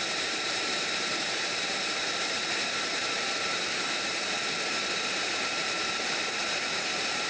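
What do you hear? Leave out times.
F-35's Pratt & Whitney F135 turbofan idling on the ground: a steady loud rush with a high-pitched whine made of several steady tones.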